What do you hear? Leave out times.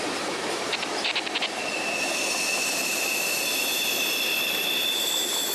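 CSX freight train rolling past.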